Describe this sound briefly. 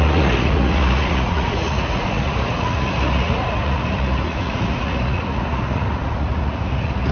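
Busy city street ambience: steady traffic noise and indistinct voices of passersby.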